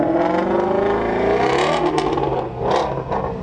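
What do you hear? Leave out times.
Several sports and muscle cars accelerating hard away from the curb, one after another, their engines revving up in rising sweeps through the gears, with low engine rumble between the pulls.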